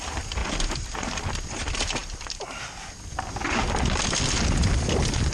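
Mountain bike descending a dirt trail, heard from a helmet-mounted camera: wind rumble on the microphone with tyres on dirt, and the bike's frame and chain rattling and clicking. It grows louder and rougher from about three seconds in.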